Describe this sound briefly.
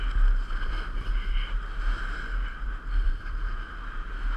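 Wind buffeting a GoPro camera's microphone on a downhill run over snow: a gusting low rumble that rises and falls, over a steady hiss of skis or board sliding on the snow.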